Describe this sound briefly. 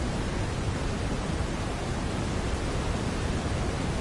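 Rushing white water of a waterfall pouring over rapids: a loud, steady wash of noise.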